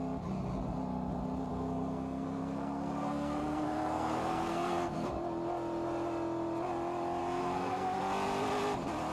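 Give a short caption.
Race car engine heard from inside the cockpit under hard acceleration.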